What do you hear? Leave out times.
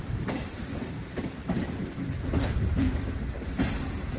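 Goods train of steel open box wagons rolling past on the track: a steady low rumble with irregular sharp clacks from the wheels on the rails.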